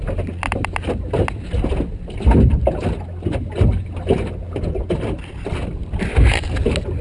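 A small open sailboat under way: wind gusting on the microphone in irregular low rumbles over water and hull noise, with a quick run of sharp clicks about half a second in.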